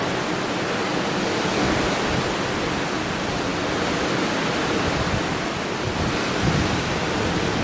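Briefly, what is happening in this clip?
Steady rush of the sea and wind, with now and then a brief low buffet of wind on the microphone and a faint steady hum underneath.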